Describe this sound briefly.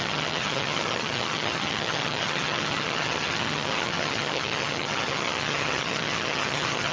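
Heavy rainstorm: a steady, unbroken rush of rain on the roof mixed with rainwater pouring down through openings in the ceiling.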